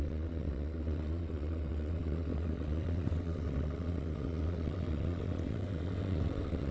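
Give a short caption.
Yamaha Ténéré 250's single-cylinder engine running steadily as the motorcycle cruises along a dirt road, a constant low drone over a rush of wind and tyre noise.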